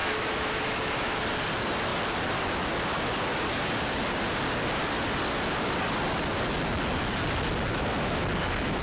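Wind rushing loudly and steadily over a phone microphone on a 2006 Yamaha YZF-R6 at road speed, with the bike's inline-four engine running through its Remus exhaust underneath. A faint steady engine note fades out about one and a half seconds in.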